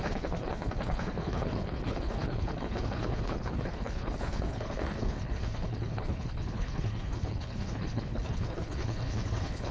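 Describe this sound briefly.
UH-1 Huey helicopter heard from inside its open-door cabin in flight: the rapid beating of its two-bladed main rotor over the engine, with wind rushing past.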